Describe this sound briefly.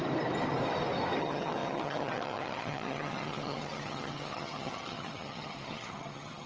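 Third Avenue Railway System electric streetcar 629 passing close by on the track.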